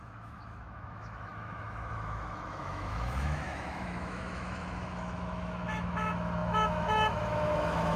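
A box truck passes about three seconds in. Then an approaching semi truck sounds its air horn in four short blasts, and its diesel engine grows louder near the end.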